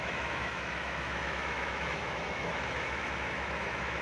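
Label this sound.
tractor engine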